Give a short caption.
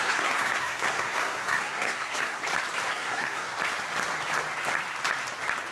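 Crowd applauding.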